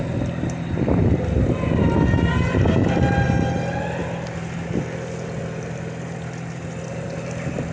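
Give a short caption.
Small motorboat's engine idling with a steady low hum.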